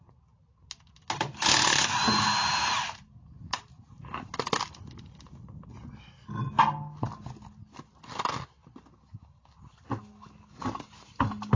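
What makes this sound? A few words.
impact wrench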